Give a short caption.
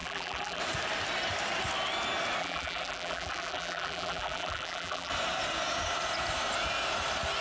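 Basketball being dribbled on a hardwood court, a string of short low thuds, over the steady murmur of a large arena crowd.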